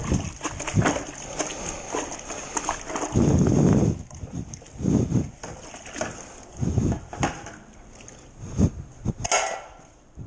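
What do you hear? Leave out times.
Water sloshing and splashing in a bucket as a sponge is scrubbed over a steel drywall knife to wash off joint compound, in irregular wet strokes.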